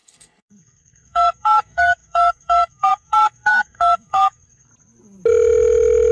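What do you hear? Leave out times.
Phone keypad beeps, about eleven short even beeps in a row.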